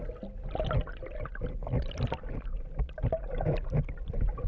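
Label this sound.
underwater bubbles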